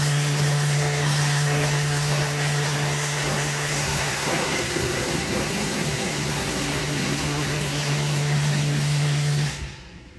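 WashTec SoftCare2 Pro rollover car-wash gantry running: a loud steady machine hum under the hiss of spraying water, which stops abruptly about nine and a half seconds in.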